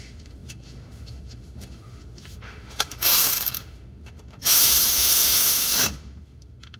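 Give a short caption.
A power tool runs in short bursts.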